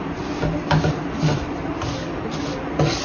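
Spatula scraping and stirring flattened millet poha through a sticky mix of grated coconut, nuts and dates syrup in a pan, in uneven rubbing strokes with a few sharper scrapes, over a low steady hum.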